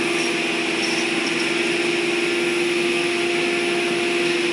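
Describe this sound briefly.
ATC CNC router cutting a board: the spindle whine and the rush of the dust-extraction suction run steadily together.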